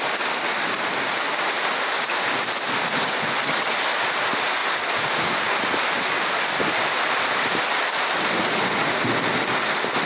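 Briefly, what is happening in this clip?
Heavy rain pouring down in a steady, dense hiss, with water streaming off a roof edge and low rumbles now and then.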